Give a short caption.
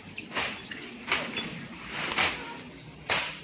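A steady high-pitched chorus of crickets or cicadas.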